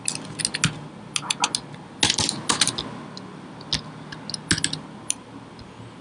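Keystrokes on a computer keyboard, typed in short irregular runs of a few clicks with pauses between, as text is entered into form fields.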